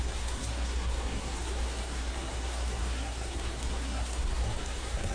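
A few faint, sharp computer mouse clicks over a steady low electrical hum and hiss.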